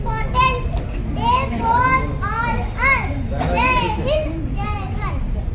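A child's high voice speaking loudly in short phrases, each rising and falling in pitch.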